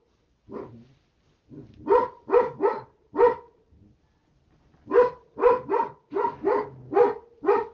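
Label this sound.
dog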